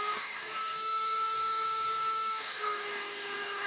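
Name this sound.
vacuum cleaner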